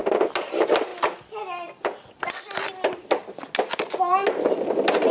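Young children's voices mixed with many sharp clacks, two or three a second, of hockey sticks knocking on a hard garage floor.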